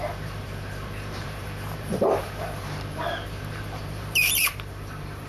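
A young French bulldog puppy giving two short yelps: a low one about one and a half seconds in, and a higher, sharper squeal a couple of seconds later.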